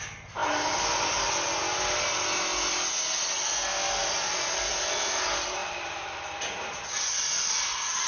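Handheld power tool running at full speed: it starts about half a second in and runs steadily for about five seconds. It drops off for about a second, then runs again briefly until near the end.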